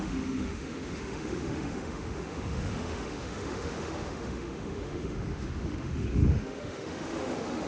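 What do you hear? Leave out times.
Small waves breaking and washing up on a sandy shore, a steady hiss of surf.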